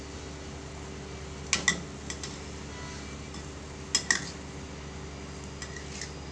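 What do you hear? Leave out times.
Metal spatula clinking against a black non-stick wok while stirring soup.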